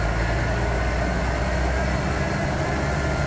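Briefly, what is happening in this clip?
A 1988 Ford L8000's six-cylinder turbo diesel engine running just after starting, heard close up at the open engine bay.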